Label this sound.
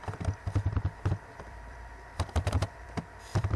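keyboard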